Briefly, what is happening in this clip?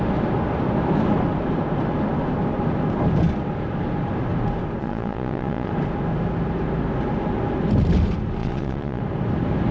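Steady road and tyre noise of a car driving at highway speed, heard from inside the cabin, with a faint steady hum.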